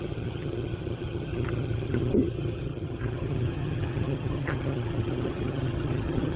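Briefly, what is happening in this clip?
Motorhome engine running at low revs with a steady low rumble as the vehicle creeps forward and turns at walking pace.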